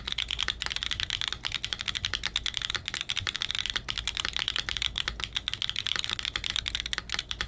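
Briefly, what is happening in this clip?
Fast typing on a Float65 65% keyboard with a magnet-floated bent-steel case, FR4 plate, no foam, Tomorrow tactile switches and GMK keycaps, on a deskmat: a rapid, continuous clatter of keystrokes.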